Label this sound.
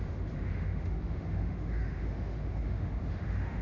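crow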